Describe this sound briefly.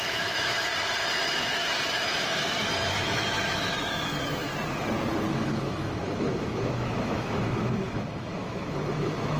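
CNC router spindle running and its bit cutting into solid wood: a steady whine made of several high tones over the cutting noise.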